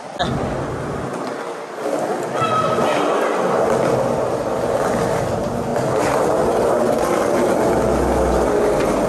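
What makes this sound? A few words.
skateboard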